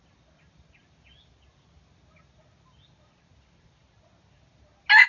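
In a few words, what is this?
rooster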